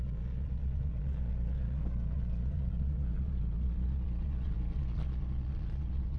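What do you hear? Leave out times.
Off-road vehicle crawling up a rocky trail: a steady low engine rumble with tyres rolling over gravel and stones, and a few sharp clicks of stones being hit.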